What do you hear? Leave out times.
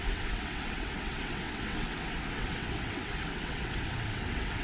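Shallow river water flowing steadily over a cobble riffle close to the microphone, an even rushing sound.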